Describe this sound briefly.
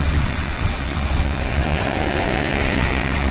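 Norfolk Southern diesel freight locomotives approaching, a steady low engine rumble.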